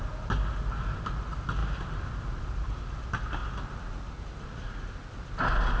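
Scattered thuds and taps from a basketball and sneakers on a gym floor, with a louder noisy stretch near the end.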